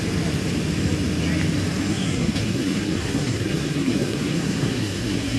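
A machine's steady low drone, a constant hum over an even hiss, with no change in level.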